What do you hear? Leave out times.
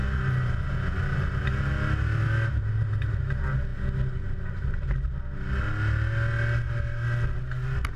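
Racing car's engine heard from inside its stripped, roll-caged cabin, revving up and dropping back over and over as the car accelerates, shifts and slows through the corners. Sharp knocks and rattles come through now and then.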